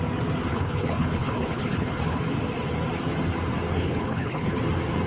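Steady engine drone and road noise heard from inside a passenger vehicle climbing a hill road.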